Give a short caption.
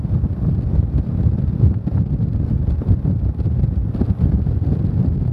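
Wind buffeting the microphone of an action camera on a moving motorcycle: a loud, steady low rumble with a constant flutter.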